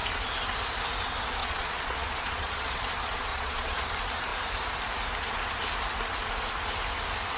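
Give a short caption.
Steady heavy rain falling on a campervan's roof and windows.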